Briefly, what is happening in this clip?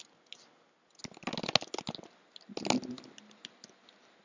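A computer keyboard being typed on, in several quick runs of key clicks with short pauses between them.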